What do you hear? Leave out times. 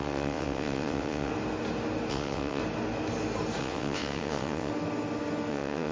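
CNC tube-bending machine running as it bends a metal exhaust tube: a steady mechanical hum with several short sharp clicks and clanks.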